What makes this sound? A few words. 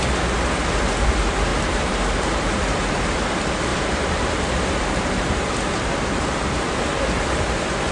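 rain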